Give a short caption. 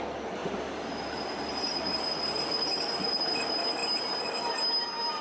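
Transport for Wales Class 150 Sprinter diesel multiple unit running into the platform, its rumble growing louder as it draws alongside.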